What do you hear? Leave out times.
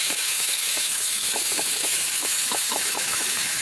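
Pork slices and sliced new onions sizzling steadily in a small frying pan as they are stir-fried with chopsticks.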